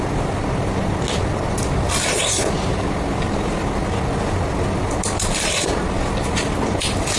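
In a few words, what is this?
handling noise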